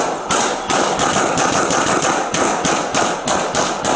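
Police handguns firing a rapid, continuous string of shots, about three to four a second, recorded close to the shooter's own pistol on a body-worn camera.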